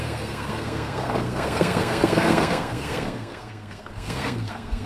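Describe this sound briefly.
Off-road vehicle engine revving up and down as it works along a trail.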